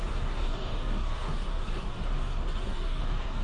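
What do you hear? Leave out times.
2010 IC FE school bus with its MaxxForce DT inline-six turbodiesel running at a steady cruise, with road noise; pitch and loudness stay even throughout.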